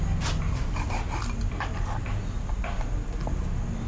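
Steel cleaver scraping and tapping along a catfish's skin on a stone slab while cleaning the fish, a few short, irregular scrapes and knocks.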